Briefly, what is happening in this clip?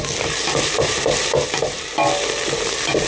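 Chopped onions sizzling as they fry in plenty of olive oil in a stainless steel pot.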